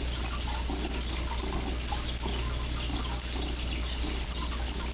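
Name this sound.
cat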